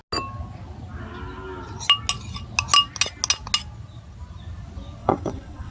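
Metal spoon clinking against a ceramic bowl while working flour: a quick run of sharp, ringing clinks between two and four seconds in, with single clinks about half a second in and near the end.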